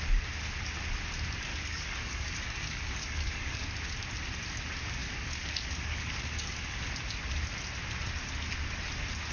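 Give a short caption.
Steady rain falling, an even hiss with fine scattered drop ticks.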